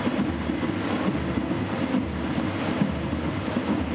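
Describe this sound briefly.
Loud, steady rush and rumble of the fountain's water jets and spray screen.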